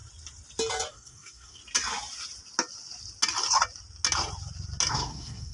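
A spatula stirring and scraping chicken and potatoes around a kadai, about one stroke a second, over a steady hiss of frying in oil now that the meat's water has cooked off. Soaked potatoes are tipped into the pan about half a second in.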